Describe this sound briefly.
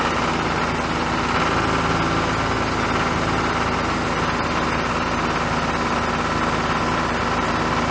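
Vehicle engine idling steadily.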